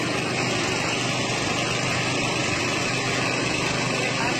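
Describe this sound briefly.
Mini rice milling machine running steadily, powered by a small engine mounted beneath it, while milling paddy into white rice. The engine and mill make one loud, even drone that holds constant without any change in speed.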